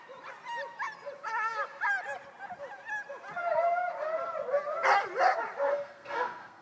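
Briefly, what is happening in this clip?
Many short animal calls that bend up and down in pitch, several at once at times.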